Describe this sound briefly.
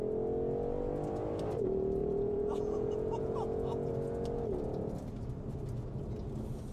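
Ford Shelby GT500's supercharged V8 heard from inside the cabin under hard acceleration.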